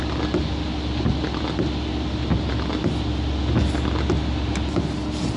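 Inside a car waiting at a red light, the engine idles with a steady low hum while a sharp tick-tock clicking repeats evenly, about two clicks every second and a quarter, in the pattern of a turn-signal relay.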